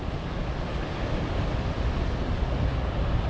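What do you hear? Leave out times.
Surf washing onto a rocky shoreline, with wind buffeting the microphone in a steady low rumble.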